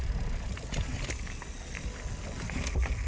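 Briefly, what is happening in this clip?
Norco Range carbon enduro mountain bike rolling down rocky, rooty singletrack: tyres crunching over dirt and stones with a low rumble, and irregular knocks and rattles from the bike.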